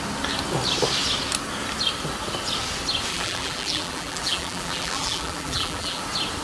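Kittens and a cat crunching dry kibble from a plastic tub: many short, irregular crunches, several a second.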